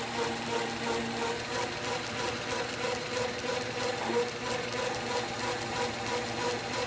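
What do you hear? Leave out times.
South Bend metal lathe running under power, its flat belt drive and gear train giving a steady whir with a regular pulsing beat.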